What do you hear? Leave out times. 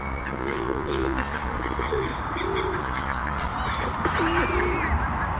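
Feral pigeons cooing.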